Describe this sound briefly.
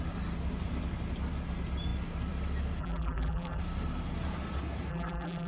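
Shantui DH17 bulldozer's diesel engine running steadily under working load, a loud continuous drone.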